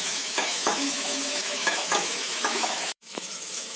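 Chopped tomato, onion, garlic and ginger sizzling in hot oil in a stainless-steel pan while being sautéed, with a spoon stirring and scraping against the pan several times. The sound cuts out for an instant about three seconds in and comes back quieter.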